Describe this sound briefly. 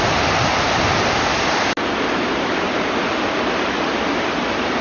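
Steady rushing of a river over rocks, a continuous hiss of white water.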